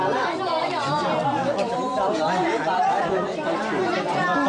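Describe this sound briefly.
Several people talking at once: overlapping conversation and chatter around a table.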